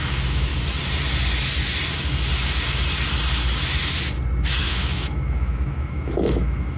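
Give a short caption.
Airbrush spraying paint: the compressed-air hiss from the nozzle runs in long passes, stopping and restarting several times with short pauses between.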